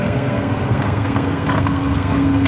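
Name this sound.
diesel engine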